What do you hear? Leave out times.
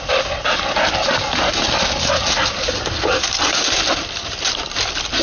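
Hunting Laika panting hard in quick, uneven breaths while it searches a tree trunk for a scent.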